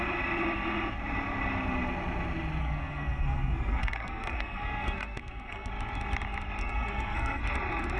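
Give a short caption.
On-board sound of a brushed 2WD Traxxas Slash RC truck, its stock Titan 550 brushed motor and gears whining and sliding up and down in pitch as the throttle comes on and off while it drifts.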